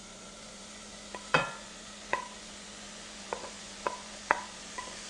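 Several light knocks of a wooden spatula against the bowl as chopped mushrooms are scraped into the pot, each with a short ring, the loudest about one and a half seconds in. Under them runs a faint sizzle of onion, celery and garlic sautéing in butter.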